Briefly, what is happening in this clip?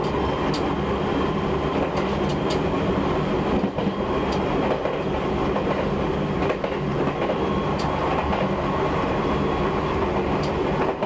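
JR West 223 series 2000 subseries electric train running at a fairly steady speed, heard from aboard. The hum of its traction motors and Mitsubishi IGBT VVVF inverter gives a steady whine over the wheel and track noise, with scattered sharp clicks from the rails.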